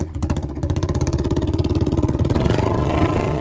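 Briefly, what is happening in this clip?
Royal Enfield Bullet 350's single-cylinder engine revving up and easing off again and again as the motorcycle is ridden slowly through wet mud, with a pitch that rises and falls with the throttle.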